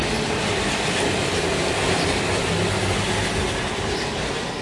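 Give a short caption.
A vehicle passing close by.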